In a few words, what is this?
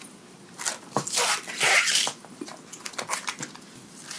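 food handling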